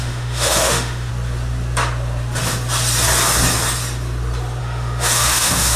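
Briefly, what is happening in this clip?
A commercial pre-rinse spray hose at a stainless steel sink, let off in repeated short bursts of spraying water, with dishes and utensils clattering in between. A steady low hum runs underneath.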